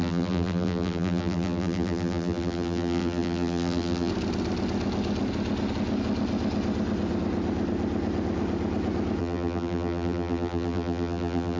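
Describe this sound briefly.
1995 Yamaha XV1100 Virago's air-cooled V-twin engine idling steadily.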